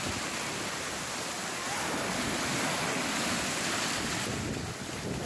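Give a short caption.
Small ocean waves breaking and washing up over shallow sand, with wind rushing on the microphone.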